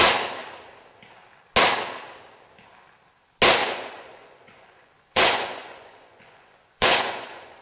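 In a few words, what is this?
gunshot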